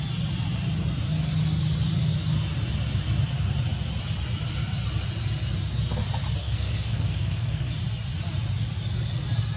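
Forest insects keep up a steady high drone, with a short rising chirp repeating about once a second, over a constant low rumble.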